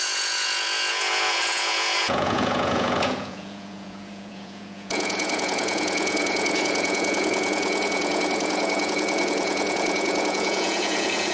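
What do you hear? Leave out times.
Proxxon scroll saw running, its blade chattering up and down as it cuts a thin wooden part.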